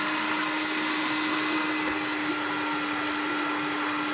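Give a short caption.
Samsung POWERbot robot vacuum running on thick shag carpet: a steady motor hum with a whine.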